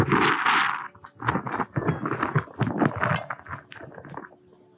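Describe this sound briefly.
Wind buffeting the microphone on the open deck of a moving ferry, in irregular gusts.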